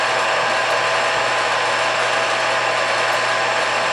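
A steady, even whirring hiss with a faint low hum underneath, unchanging throughout.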